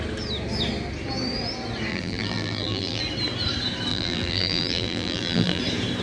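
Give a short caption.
Small birds chirping, many short, quick calls that sweep up and down in pitch, over a steady low background rumble.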